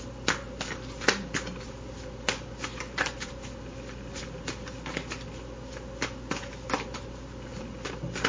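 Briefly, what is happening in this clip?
A Crystal Visions Tarot deck being shuffled by hand, hand over hand. The cards make irregular quick clicks that come in short clusters, with brief pauses between them.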